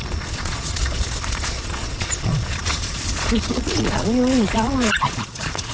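Several young dogs playing and scuffling around a person's feet on a dirt path, with a short high yelp about four and a half seconds in that is the loudest sound.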